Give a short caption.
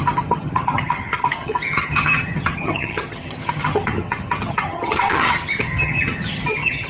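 Chickens clucking.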